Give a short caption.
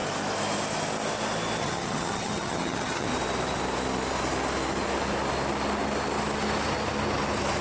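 AgustaWestland AW109's twin turbine engines running up during start-up.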